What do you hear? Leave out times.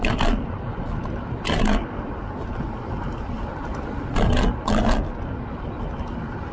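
Ride noise from an e-bike on a cracked asphalt path, picked up by a camera mounted on the bike: a steady low rumble of wind and tyres.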